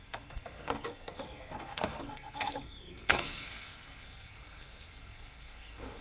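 A spatula knocking and scraping on a nonstick frying pan as a paratha is turned. About three seconds in comes a sudden burst of sizzling, as the paratha meets the hot, oiled pan, which fades over the next second or two.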